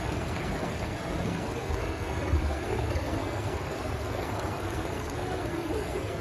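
Steady rushing background noise of a busy exhibition hall, with faint distant voices blended in.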